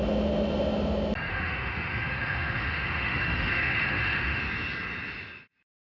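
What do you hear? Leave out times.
Jet aircraft engine noise.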